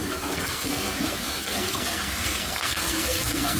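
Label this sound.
running water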